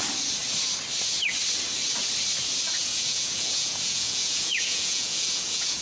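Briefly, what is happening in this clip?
Steady, pulsing chorus of insects, with short bird chirps.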